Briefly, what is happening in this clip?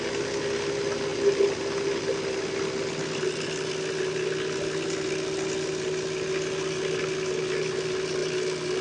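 NutriBullet blender motor running, blending a thick nut-butter mixture of tahini, walnuts and coconut milk.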